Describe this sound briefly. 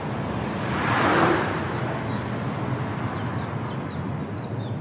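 Road traffic heard from a car: steady tyre and road noise.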